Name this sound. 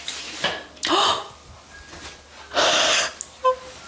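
gasp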